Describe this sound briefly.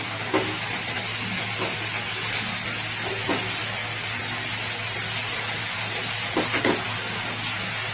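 Mixed vegetables sizzling gently in mustard oil in a pan, a steady frying hiss, with a few light clicks of a wooden spatula against the pan.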